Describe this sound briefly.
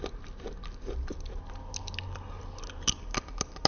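Biting and chewing pieces of Ural edible clay soaked in blue Uzbek clay.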